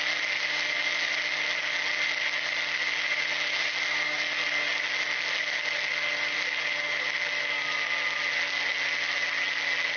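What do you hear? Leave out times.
Volantex Ranger EX RC plane's brushless electric motor and propeller running at a steady cruise throttle, heard from on board: a constant high whine over a lower hum and rushing air, with no change in pitch.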